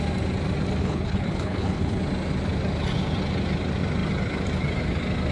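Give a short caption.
An engine idling steadily, an even low hum under a constant hiss.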